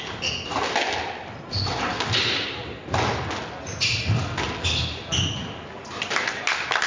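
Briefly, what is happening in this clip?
Squash rally: the ball cracking off racquets and the court walls at irregular intervals, with footsteps thudding and shoes squeaking on the wooden court floor.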